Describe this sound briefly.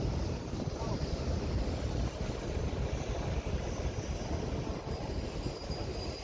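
Tourist road train riding over a cobblestone street: steady rumble and fine rattling of the carriage and tyres on the cobbles, with the towing vehicle's engine running.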